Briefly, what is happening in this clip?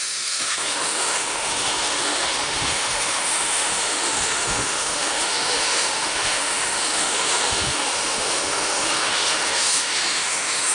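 Oxy-fuel rosebud heating torch burning steadily with a loud hiss as it heats the steel.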